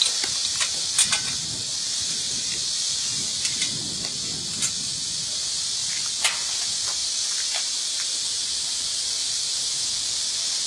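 Steady high-pitched hiss, with a few scattered light clicks and knocks from hand tools tightening the muffler bolts.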